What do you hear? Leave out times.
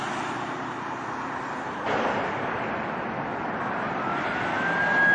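Steady rushing road-vehicle noise with a police siren.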